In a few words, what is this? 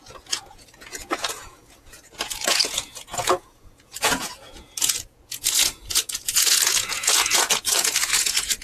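card pack wrapper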